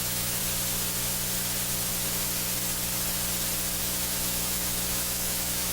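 Steady hiss with a low electrical hum underneath: only the background noise of the recording, no other sound.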